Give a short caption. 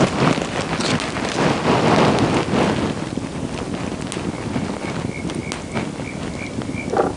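Small wood campfire crackling while sticks are poked and shifted in it.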